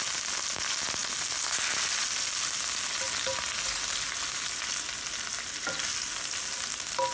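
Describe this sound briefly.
Sage leaves, rosemary and thyme frying in hot oil: a steady sizzle, crisping the herbs. Light clicks and small clinks of a utensil stirring against the pan are scattered through it.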